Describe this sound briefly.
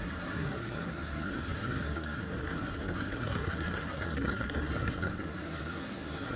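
Steady engine drone and tyre and road noise heard from inside a car moving at speed beside another car.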